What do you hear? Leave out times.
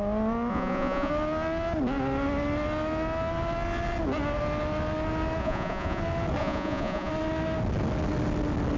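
Kawasaki Ninja 1000SX's inline-four engine through an Orion aftermarket exhaust, heard from the rider's seat.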